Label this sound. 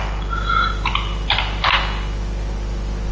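computer keyboard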